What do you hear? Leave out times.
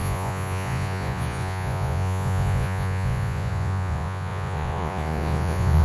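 Road traffic: cars and light trucks driving across a railroad grade crossing one after another, with engines running and tyres on the pavement, swelling and fading as each passes.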